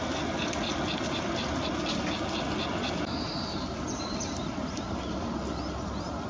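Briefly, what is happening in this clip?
Steady rumble of distant road traffic.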